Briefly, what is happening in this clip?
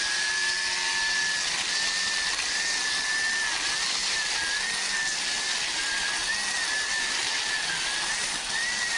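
Greenworks 40V cordless string trimmer running steadily, its electric motor and spinning nylon line cutting through grass and weeds. A high whine wavers up and down in pitch as the line meets the growth.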